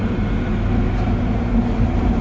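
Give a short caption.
A steady low mechanical hum holding one constant pitch over a low rumble.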